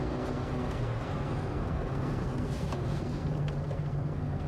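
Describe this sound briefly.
Car engine running steadily with road and tyre noise, heard from inside the cabin while driving.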